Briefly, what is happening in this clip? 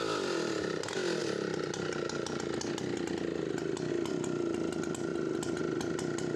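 Vintage 90cc-class two-stroke chainsaw cutting a log at full throttle.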